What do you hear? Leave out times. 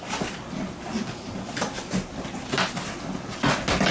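A dog pawing and digging at the inside of a cardboard box, scratching and rustling the cardboard and torn packing paper in irregular bursts.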